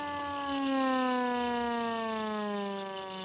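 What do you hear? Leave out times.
Small hand-crank air raid siren being cranked.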